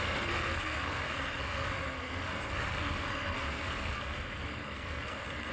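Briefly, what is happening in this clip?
Snowmobile engine pulling away and building speed.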